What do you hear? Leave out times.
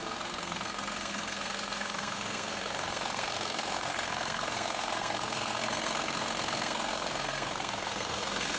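Honda 3.5 L VTEC V6 engine running steadily with a rattle from the timing belt end. The rattle is most likely a failed timing belt tensioner letting the belt run slack and flop around.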